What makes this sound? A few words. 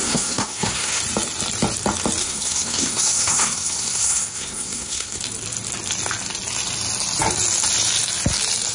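frying food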